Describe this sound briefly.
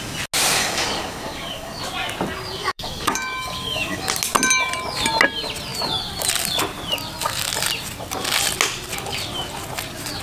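Chickens clucking.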